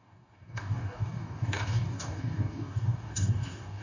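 A moment of dead silence, then a steady low hum of room and microphone noise with a few faint clicks, about one every second.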